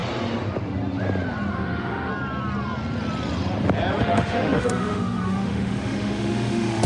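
Engines of several small race cars running and revving around a dirt figure-eight track, with crowd voices over them. There are a few sharp loud knocks near the end.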